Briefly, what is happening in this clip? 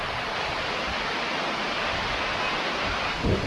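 Waterfall and rocky stream rushing steadily.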